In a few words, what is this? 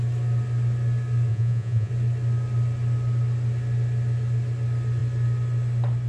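milling machine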